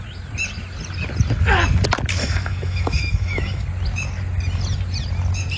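A single sharp crack of a cricket bat striking the ball about two seconds in, over birds chirping and a low steady rumble.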